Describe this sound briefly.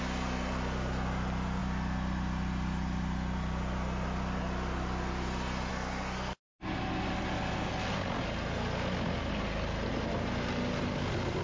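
Toro tracked stump grinder working: the steady hum of its engine under the noise of the cutter wheel grinding a conifer stump into chips.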